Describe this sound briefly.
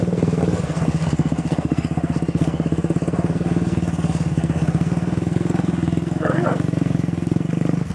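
Honda 400EX ATV's single-cylinder four-stroke engine running steadily.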